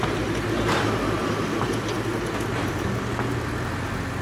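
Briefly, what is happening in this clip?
Radio-controlled construction models running, their electric motors and gearboxes making a steady whirr with a few light clicks.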